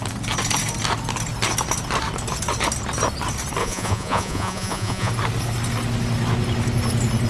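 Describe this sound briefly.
Mules' hooves clip-clopping on a paved road as mule-drawn wagons walk past, many hoof strikes overlapping.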